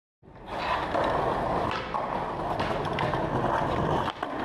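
Skateboard wheels rolling on street asphalt: a steady rumble with sharp clicks and knocks now and then. It starts about half a second in.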